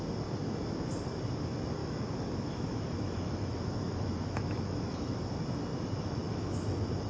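Steady high-pitched insect drone over a low rumbling hiss, with two faint clicks about four and a half seconds in.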